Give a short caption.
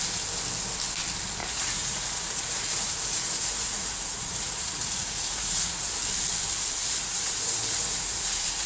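Corned beef sizzling as it fries in a nonstick pan while being stirred with a spatula, a steady hiss over a low hum. The meat is being fried until its moisture is gone and it turns dry and crisp.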